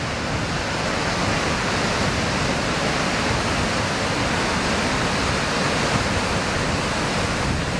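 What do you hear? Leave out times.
Whitewater of the Chelan River falls rushing steadily and loudly through the rapids.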